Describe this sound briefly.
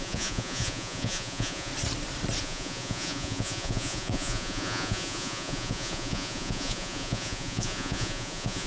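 Pen stylus tapping and scratching on a graphics tablet in quick sketching strokes. It is faint, with irregular sharp ticks.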